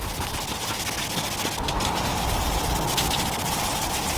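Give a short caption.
Cloth rag rubbing wood stain into bare wood, a steady swishing rub with a few light clicks. The sound changes abruptly several times.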